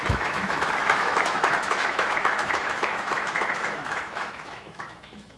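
Audience applauding: many hands clapping, thinning out and dying away about five seconds in.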